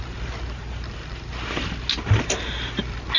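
A few faint clicks and a soft knock from small items being handled, over a low steady hum. A louder throat or voice sound starts just before the end.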